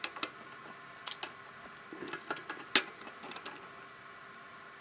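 Tongue-and-groove pliers clicking and clinking, metal on metal, as their adjustable jaws are set and clamped around a stripped hex bolt head. The clicks come irregularly, the loudest about three seconds in.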